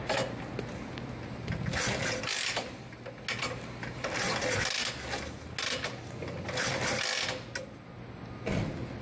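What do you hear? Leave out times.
Kick starter of a 1940 Harley-Davidson UA's flathead V-twin being kicked over again and again.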